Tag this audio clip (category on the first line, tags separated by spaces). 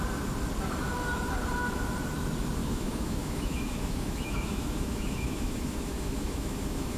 Soundscapes > Nature
artistic-intervention weather-data sound-installation Dendrophone field-recording alice-holt-forest nature data-to-sound raspberry-pi modified-soundscape natural-soundscape phenological-recording soundscape